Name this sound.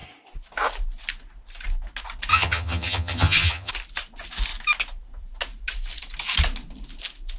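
kitten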